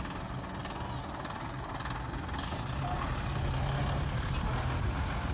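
Heavy construction vehicle's diesel engine running under load, a steady low rumble that grows louder about halfway through.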